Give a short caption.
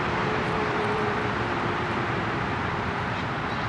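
Steady wind rumble and buffeting on the camera microphone.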